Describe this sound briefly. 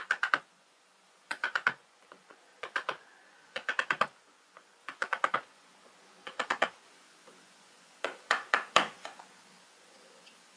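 A hammer tapping a bench chisel into a Taiwan cypress board, chopping along the marked lines of a dovetail joint. The taps are sharp and light, some single and some in quick runs of two to four, with short pauses between them.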